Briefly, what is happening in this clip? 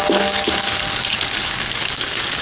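Chillies and garlic sizzling in hot oil in a wok, stirred with a metal spatula that scrapes against the pan now and then.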